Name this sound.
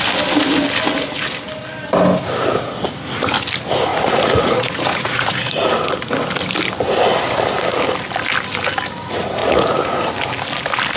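sand and water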